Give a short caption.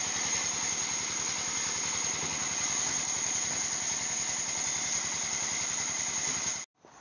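Band saw running steadily, its blade cutting through timber planks, with a high whine over the motor.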